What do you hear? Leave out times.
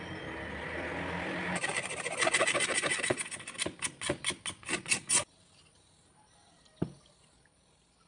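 Two runs of rapid clicking, each stopping abruptly.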